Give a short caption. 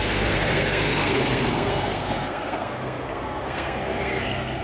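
A motor vehicle passing on the road.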